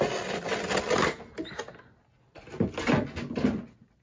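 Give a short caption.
Thin clear plastic blister tray crackling and clicking as it is handled and flexed to pop the miniature models out.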